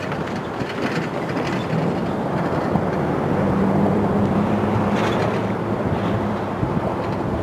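Diesel freight locomotives running at a distance as they approach slowly, a low steady engine drone with a few faint clicks.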